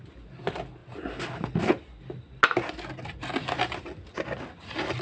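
Blue-capped plastic salt container being handled and opened: a run of rustling scrapes and knocks, with a sharp click about two and a half seconds in.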